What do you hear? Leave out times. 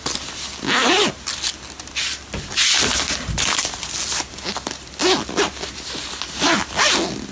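Zipper on a velour pillow cover being pulled in a series of short strokes, with handling of the cover between them.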